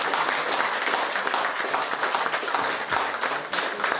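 A roomful of guests applauding, many hands clapping at once in a steady, dense patter.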